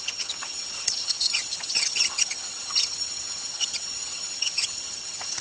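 Irregular light clicks and scrapes of the plastic airbox lid on a 2023 Yamaha MT-10 as it is handled and pressed down into place over the air filter, with a steady high whine underneath.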